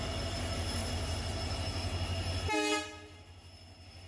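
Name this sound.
diesel locomotive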